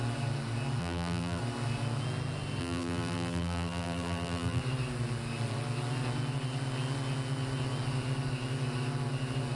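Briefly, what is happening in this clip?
Align M480 multirotor's electric motors and propellers, heard from its onboard camera: a steady, loud drone whose pitch wavers slightly with throttle changes.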